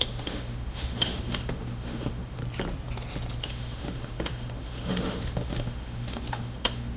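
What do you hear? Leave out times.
Light scattered clicks and taps of toy breakfast food pieces (a toy waffle and butter pat) being handled on a plate, over a low steady hum.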